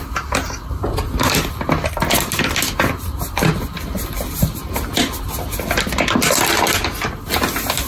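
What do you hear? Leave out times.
A small steel bowl scraping and clinking against a steel mixing bowl as flour is scooped and tipped in, with a plastic flour packet rustling.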